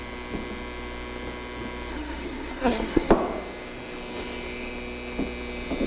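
Steady electrical mains hum, with a few scattered clicks and pops, the loudest cluster a little past the middle.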